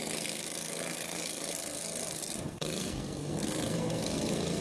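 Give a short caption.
Several modified lawn and garden tractors racing, their engines running hard, the pitch rising and falling as they accelerate and back off.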